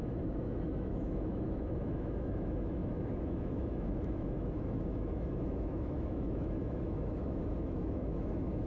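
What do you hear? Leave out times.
Jet airliner cabin noise during the landing rollout: a loud steady roar of engines and rushing air heard through the fuselage.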